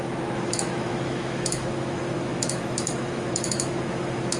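Computer mouse clicks, single and in quick double clicks, about once a second, over a faint steady hum.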